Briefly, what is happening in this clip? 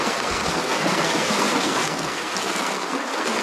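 Fast, riffled creek water rushing steadily.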